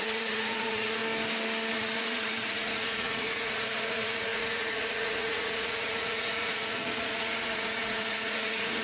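Hydraulic baler's power unit running: the electric motor and hydraulic pump give a steady hum with a constant whine over a hiss, holding level throughout.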